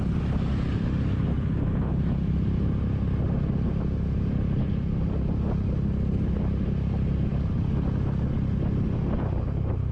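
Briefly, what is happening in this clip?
TVS Apache RR310's single-cylinder engine running at a steady cruise while being ridden.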